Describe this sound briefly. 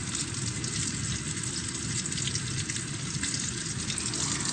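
Rain pattering on a tent's flysheet: a dense hiss of fine ticks that swells in heavier spells.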